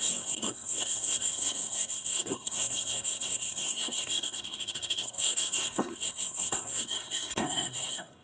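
A small copper ghoti (water pot) being scoured by hand with a gritty salt-and-flour paste: rapid, scratchy back-and-forth rubbing strokes that take tarnish off the metal. The scrubbing stops abruptly near the end.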